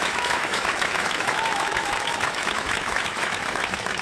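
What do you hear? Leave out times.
Audience applauding steadily after a ballet pas de deux.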